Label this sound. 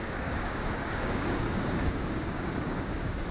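wind noise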